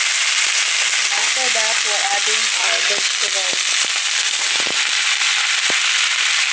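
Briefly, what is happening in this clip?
Sliced onions and garlic sizzling and crackling in hot oil in a frying pan over high heat, stirred with a wooden spoon.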